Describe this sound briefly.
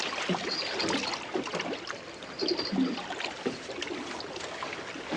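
Fleece jacket sleeve rubbing and bumping against the camera microphone: irregular rustles and soft knocks throughout.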